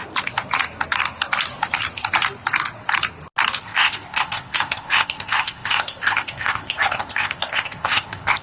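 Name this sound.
clapping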